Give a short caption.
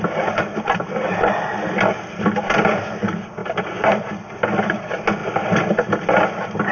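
Sewer inspection camera's push cable being pulled back through the drain line onto its reel, with irregular clicks and rattles over a steady low hum.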